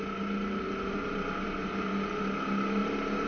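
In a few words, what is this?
race car engine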